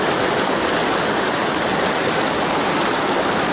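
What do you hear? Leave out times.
Fast mountain stream running over rocks and riffles.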